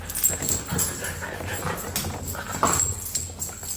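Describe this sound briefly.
Two young beagles play-fighting on a tile floor: claws clicking and scuffling on the tiles, with a few short whines.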